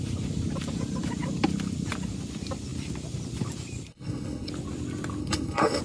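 Wood fire crackling under a cooking pot, with scattered light clicks and scrapes from a wooden paddle stirring the food, then a single sharp clank about five and a half seconds in as a metal pot is handled.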